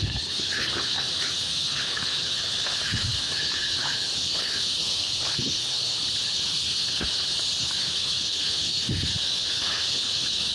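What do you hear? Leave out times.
Steady high-pitched drone of insects in the surrounding trees.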